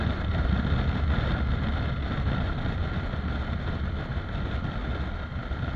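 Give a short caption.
Honda CRF250 Rally's single-cylinder engine running at road speed under wind rush on the microphone, slowly getting quieter as the motorcycle slows from about 90 to about 60 km/h.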